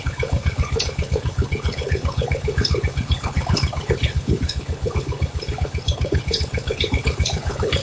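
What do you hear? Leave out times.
Tubewell water gushing steadily from a wide pipe and splashing onto a woven charpai bed and the person sitting in the stream, with a fast, regular low throb underneath.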